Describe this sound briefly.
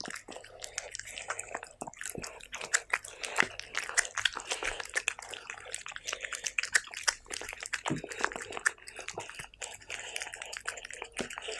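Two cats eating wet cat food from plates: a continuous stream of close, irregular wet chewing, licking and lip-smacking clicks.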